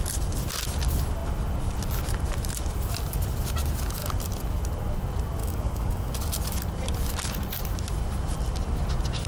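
Pages of a Bible being turned and rustled by hand: a scattered run of short papery flicks and crackles over a steady low hum.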